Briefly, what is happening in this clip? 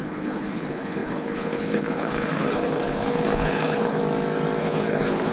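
Radio-control Nieuport 28 model airplane's engine and propeller droning steadily in flight, stuck at a fixed part throttle just high enough to fly after throttle control was lost.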